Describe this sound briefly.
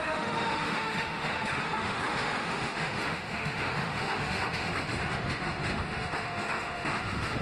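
New York City subway train rolling slowly along the platform, its wheels clicking over rail joints over a steady rumble, with a faint motor whine falling in pitch as it slows.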